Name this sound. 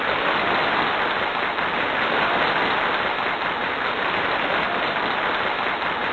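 hiss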